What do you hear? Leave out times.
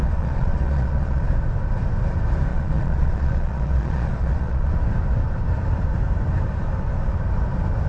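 Semi truck driving at road speed: a steady low rumble of engine and road noise.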